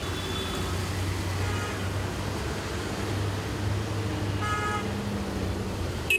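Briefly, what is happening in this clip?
Road traffic of auto rickshaws and motorcycles, engines running steadily, with short horn toots now and then.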